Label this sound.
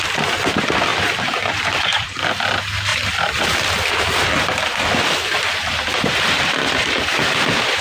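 plastic bag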